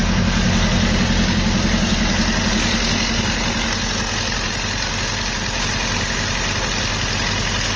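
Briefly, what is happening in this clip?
1937 Austin Seven's four-cylinder side-valve engine, fed by twin carburettors, running at a steady idle on its first run with its electrics and fuel system.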